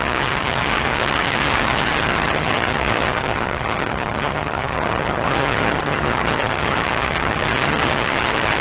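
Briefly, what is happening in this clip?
Loud rush of wind on the camera's microphone as a mountain bike descends a dirt trail at speed, with tyre and frame clatter over the rough ground.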